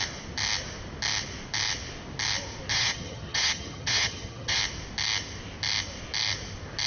field nearby lake Luodis, Lithuania - the endless corn crake
a lone corn crake (crex crex) marks his territory
Utenos apskritis, Lietuva